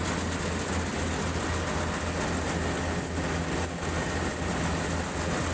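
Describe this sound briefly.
Yanmar AW70V combine harvester running steadily while it harvests: its diesel engine and threshing machinery make a loud, even mechanical drone with a fast low throb.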